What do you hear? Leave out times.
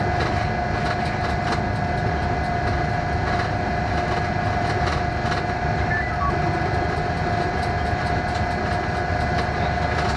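Diesel locomotive running along the track, heard from its front end: a steady engine and rail noise with a constant whine and occasional faint clicks from the wheels on the rails.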